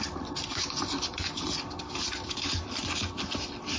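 Construction paper being rolled up by hand around a wooden craft stick, rustling and crackling in many small, irregular clicks.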